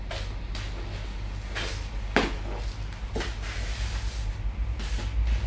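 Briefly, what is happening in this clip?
Snakeskin cowboy boots stepping and grinding on crushed Ritz cracker crumbs on a tile floor: irregular sharp heel knocks on the tile with gritty crunching and scraping between them.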